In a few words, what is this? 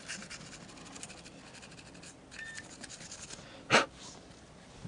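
toothbrush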